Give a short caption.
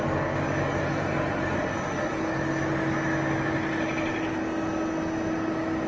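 Kitamura Bridge Center 8 CNC machining center running with a steady mechanical hum and several held whining tones.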